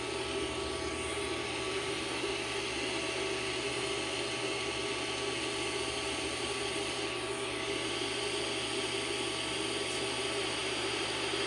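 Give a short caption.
TIG welding arc from a Forney Easy Weld 100 ST in lift-arc mode, about 60 amps DC electrode negative on 10-gauge steel under 100% argon.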